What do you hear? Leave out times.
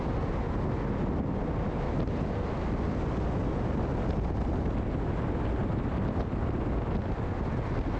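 Steady, loud wind rush over the microphone mixed with the rumble of skateboard wheels rolling fast on asphalt, as a downhill skateboard racer bombs a hill at speed.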